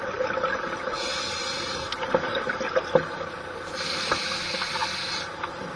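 Scuba diver's regulator breathing underwater: a long hiss of breath that grows stronger for about a second and a half near the end, over a steady underwater noise with a few faint clicks.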